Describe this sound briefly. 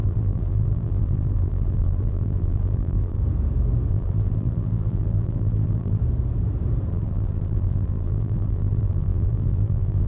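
Steady low rumble of tyre, road and engine noise heard inside a car cabin while cruising at highway speed.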